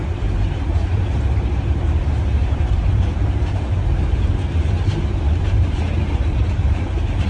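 Steady low background rumble, with a few faint light ticks.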